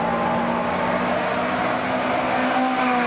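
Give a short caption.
BMW E39 5 Series Touring's engine being driven hard, its pitch climbing again and again as the car accelerates and shifts up.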